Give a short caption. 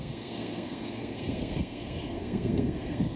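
Electric commuter train standing at a platform with its doors being closed for departure.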